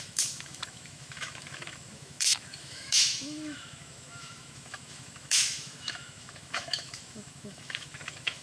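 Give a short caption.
Dry wooden sticks being snapped by hand, giving about seven loud, sharp cracks at irregular intervals, with fainter clicks of sticks being laid onto a pile.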